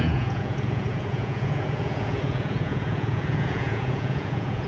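Steady traffic noise while riding a motorcycle slowly through congested city traffic: the bike's engine and the surrounding cars and buses run at low speed. A brief louder sound comes about a third of half a second in.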